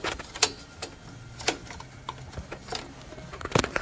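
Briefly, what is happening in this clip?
Irregular small clicks and taps of a plastic paper-guide part being pushed and seated by hand in the printer's metal frame.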